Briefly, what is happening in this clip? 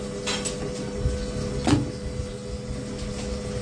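Spring-loaded desoldering pump firing as it sucks solder from the joints of the bloated B+ filter capacitor.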